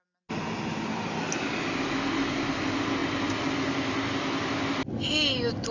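Steady engine and road noise inside a moving car's cabin, with a low steady hum, starting abruptly under half a second in after silence.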